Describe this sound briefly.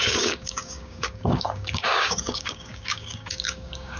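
Close-miked mukbang eating: wet chewing, smacking and crunching of spicy ramen and crab, with several long loud noodle slurps.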